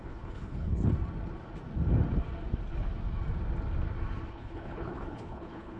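Wind rumbling on the microphone of a camera riding along on a moving bicycle, mixed with the rolling noise of the ride, with two louder gusts about a half and one and a half seconds in.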